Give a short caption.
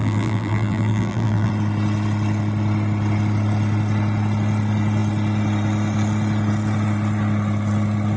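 Combine harvester's diesel engine running steadily under load as the machine cuts and threshes rice, a continuous low drone.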